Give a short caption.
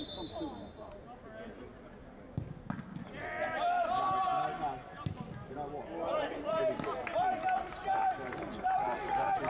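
A short referee's whistle.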